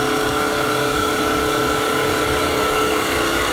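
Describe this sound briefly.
A Wisdom CNC WS-L1530-4S wood-turning and milling lathe running and turning wooden spindles. Its motors whine steadily over an even cutting noise.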